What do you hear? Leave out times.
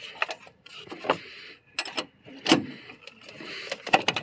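Metal clicks and knocks of a long socket extension with a 10 mm socket being fitted and turned by hand on a bolt inside a plastic airbox, scraping and tapping against metal and plastic.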